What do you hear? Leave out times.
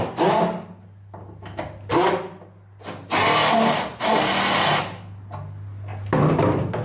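Cordless impact driver running in short, irregular bursts against the hood's metal trim piece.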